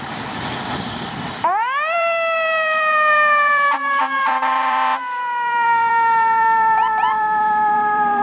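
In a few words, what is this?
fire engine siren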